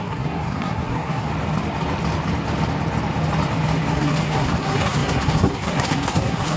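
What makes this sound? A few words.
race car engine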